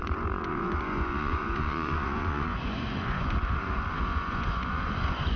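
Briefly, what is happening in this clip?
Dirt bike engine revving up and down repeatedly as it is ridden on a motocross track, over a heavy low rumble.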